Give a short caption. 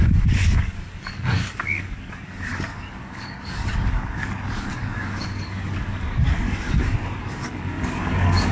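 Outdoor street sound with irregular low thumps and rumbles of wind and handling on the microphone.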